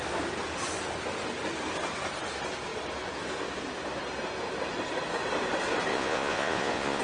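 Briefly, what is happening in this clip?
Freight train of tank cars and covered hopper cars rolling past close by, its wheels clacking steadily over the rail joints over a continuous rumble, swelling and easing slightly as the cars go by.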